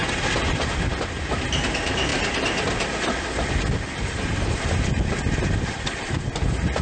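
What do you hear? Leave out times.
Riding in a coach behind a steam tank engine: steady rail clatter and running noise.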